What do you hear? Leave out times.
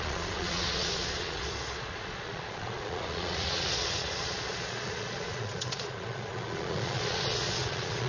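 A pair of coupled Tatra trams running past on snow-covered track.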